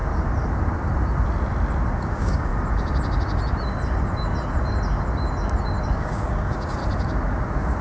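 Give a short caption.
Outdoor winter ambience: a steady background noise, with small birds giving short, high chirps now and then.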